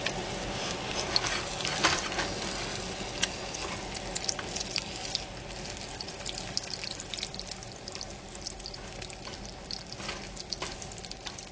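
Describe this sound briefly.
Eggs frying in oil in a skillet on high heat.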